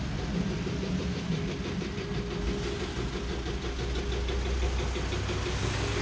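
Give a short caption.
Car engine and road noise heard from inside the cabin while driving.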